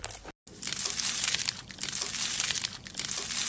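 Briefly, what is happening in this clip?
Hands squishing and pressing slime, much of it mixed with small foam beads, making crunching, crackling and sticky popping sounds in quick irregular crackles.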